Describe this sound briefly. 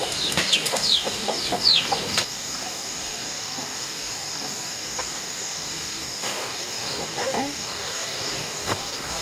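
Farmyard chickens clucking and calling, with a dense flurry of short, high, quickly falling chirps over a steady high insect drone.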